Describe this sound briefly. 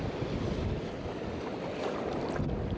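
Ocean surf washing against shoreline rocks, with wind on the microphone and a few small knocks.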